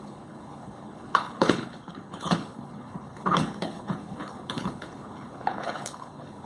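Clicks and knocks of a wall fan's plastic and metal motor parts being handled and pulled apart by hand on a workbench: a few sharp knocks about one and a half and three and a half seconds in, then lighter clicks.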